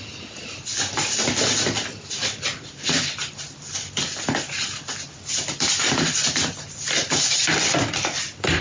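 A deck of oracle cards shuffled by hand: an irregular run of soft rustling, flicking strokes as the cards slide and slap together, with a brief louder noise near the end.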